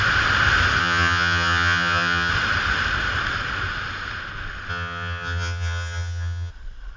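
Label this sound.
wind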